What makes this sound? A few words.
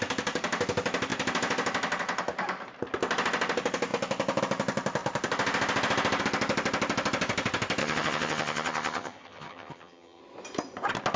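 power hammer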